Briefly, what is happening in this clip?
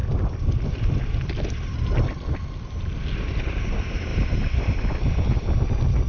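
Wind buffeting the camera's microphone while riding an electric skateboard, over the steady rumble of its wheels rolling on a concrete path, with a few short knocks.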